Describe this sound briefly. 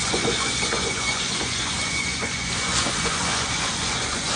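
Garden hose pistol-grip spray nozzle spraying water over bay leaves in a plastic crate above a tub of water, with a thin steady whistle.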